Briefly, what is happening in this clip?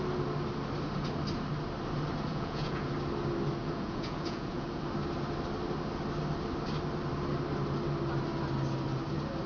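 Trolza-5275.05 Optima trolleybus running along the street, heard from inside the cabin: a steady electric drive hum over road noise, with scattered short clicks and rattles from the body.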